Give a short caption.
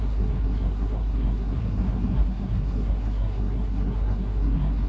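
A car engine idling steadily with a low, even rumble.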